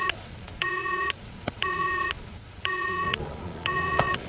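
Telephone busy tone: a steady beep about half a second long, repeating about once a second, with a single sharp click near the middle.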